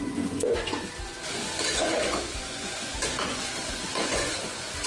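Steel spoon stirring dal and vegetables in an aluminium pressure cooker, knocking and scraping against the pot several times, over the sizzle of frying.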